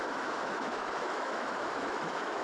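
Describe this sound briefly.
River water flowing steadily.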